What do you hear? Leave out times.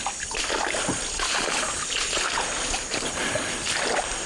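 Footsteps splashing and squelching irregularly through shallow water and mud as people climb out of a wooden canoe and walk along a flooded forest trail. Insects drone steadily behind.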